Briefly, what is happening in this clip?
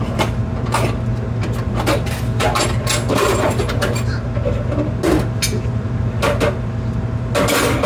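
Scattered light metallic clinks and taps of tools and brake parts being handled during a front brake pad job, over a steady low hum.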